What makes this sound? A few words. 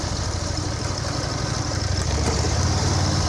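motorcycle engine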